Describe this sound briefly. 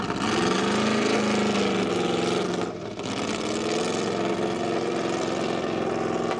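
Ford GT40 Mk II's 7-litre V8 running through its short upright exhaust pipes, idling between repeated throttle blips.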